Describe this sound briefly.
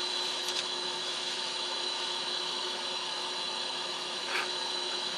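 Steady electrical hum made of several fixed tones, with a faint hiss underneath.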